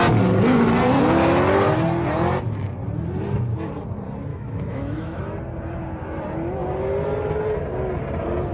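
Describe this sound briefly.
Two drift cars launching together and running a tandem drift, their engines revving hard and rising and falling in pitch over and over as the drivers work the throttle, with tyre squeal.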